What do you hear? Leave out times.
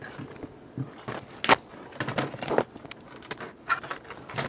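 Scattered small clicks and knocks of a circuit board and its plastic case being handled, with a screwdriver working at the board's screws.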